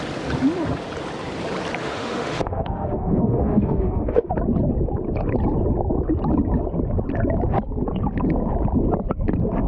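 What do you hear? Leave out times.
Mountain-stream water.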